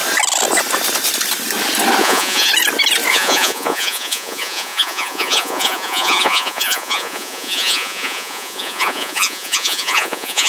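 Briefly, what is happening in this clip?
Irregular metallic clicks and clinks of a socket wrench on an extension bar turning nuts onto the studs of a truck differential housing.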